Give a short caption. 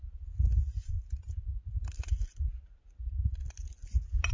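Onion being sliced in the hand with a small knife: a few sharp, crisp snips as the blade cuts through the layers, over an irregular low rumble.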